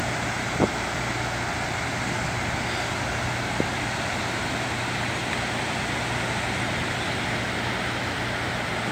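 Steady wind noise on the microphone over the even rush of surf breaking on the beach, with a low steady hum underneath and a couple of small clicks.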